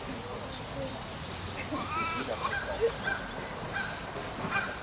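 A dog whining faintly: a few short, high-pitched whines.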